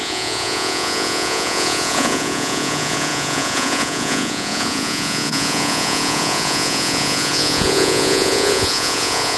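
Festool Domino loose-tenon joiner cutting mortises in white oak, its motor whining up to speed twice over the steady rush of the attached dust extractor.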